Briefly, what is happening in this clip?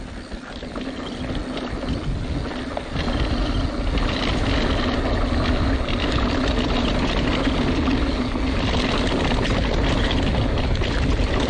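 Mountain bike descending a rough dirt trail at speed: tyres rolling over dirt and rock, with steady knocks and rattles from the bike over bumps and wind on the microphone.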